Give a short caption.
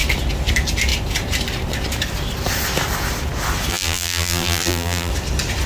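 A puppy scuffling with a plush toy on a string.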